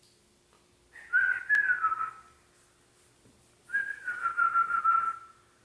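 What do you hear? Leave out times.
A person whistling three long notes, each sliding a little downward in pitch, with short pauses between them.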